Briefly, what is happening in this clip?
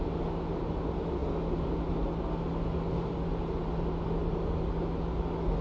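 Inside a Bombardier-built R62A subway car running along the track: a steady rumble of wheels and car body.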